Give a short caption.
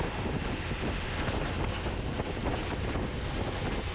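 Wind buffeting the microphone over a steady low engine rumble.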